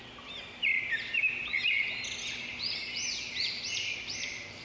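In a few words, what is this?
bird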